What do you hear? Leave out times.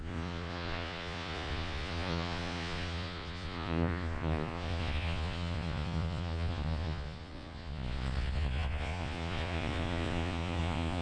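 Wind buffeting the camera microphone during a parachute descent under canopy, a steady loud rushing.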